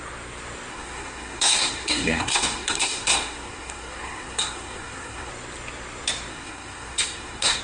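Metal spoon knocking and scraping against a metal wok while stirring cassava leaves in coconut milk: a quick run of clinks about one and a half seconds in, then single clinks every second or so.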